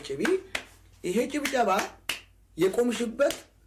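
A man speaking in short phrases separated by brief pauses.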